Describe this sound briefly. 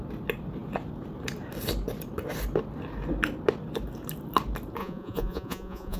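Close-miked biting and chewing of dry white edible clay: scattered crisp crunches and clicks, with a few louder bites standing out.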